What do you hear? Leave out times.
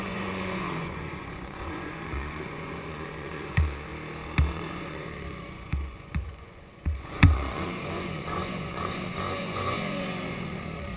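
Honda three-wheeler ATV engine revving up and down as it is ridden and throttled into wheelies, its pitch rising and falling several times.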